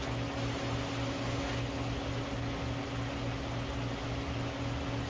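A machine running with a steady hum and a low throb that pulses evenly several times a second.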